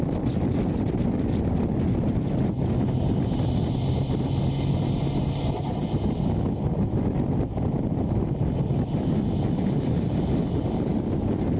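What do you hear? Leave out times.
Steady, loud rush of wind and road noise at a low, car-mounted camera on a Nissan GT-R cruising at speed.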